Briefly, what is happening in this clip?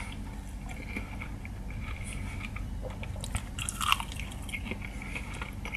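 A person eating a chicken wing: faint chewing, with scattered short clicks from the mouth and teeth.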